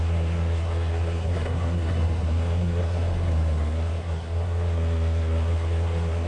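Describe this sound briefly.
Case 580L backhoe loader's four-cylinder diesel engine running steadily.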